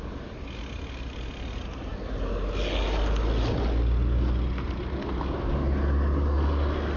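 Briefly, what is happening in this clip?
Wind buffeting the microphone in gusts, under a BMX bike riding, with several sharp knocks and clatters from the bike.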